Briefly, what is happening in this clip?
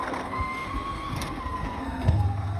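Forklift carrying a pallet into a truck trailer: its drive motor whines, rising in pitch as it speeds up and falling away as it slows. A few clunks come through.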